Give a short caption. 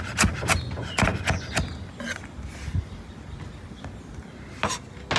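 Chef's knife dicing vegetables on a wooden cutting board.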